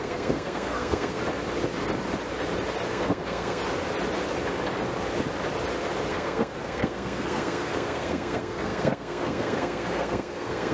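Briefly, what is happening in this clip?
Motorboat under way at speed: rushing wake water and wind buffeting the microphone, with a steady engine hum underneath.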